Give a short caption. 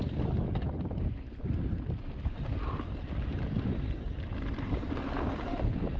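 Wind rushing over a chest-mounted camera's microphone as a Norco Sight full-suspension mountain bike rolls fast down a packed dirt trail, with tyre rumble and repeated knocks and rattles as the bike runs over bumps.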